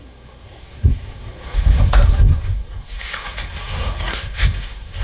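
A large hardcover picture book being handled. A sudden thump comes about half a second in, then heavier knocks as it is set on a wooden book stand, followed by rustling as its pages are turned.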